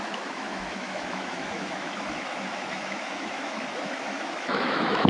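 Shallow river water running over stones, a steady rushing. It grows louder about four and a half seconds in, with one short knock or splash just after.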